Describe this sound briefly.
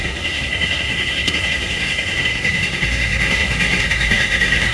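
1:12 scale live steam locomotive running on 4.75-inch gauge track with a steady running noise that grows louder as it approaches and draws close.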